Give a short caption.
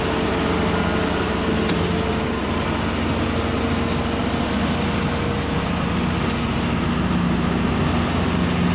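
New Holland T7 tractor's diesel engine running steadily as it pulls a five-furrow plough, with small shifts in pitch.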